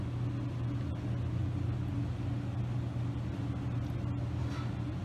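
Steady low machine hum, an unbroken drone with a fainter higher overtone, with a brief soft rustle near the end.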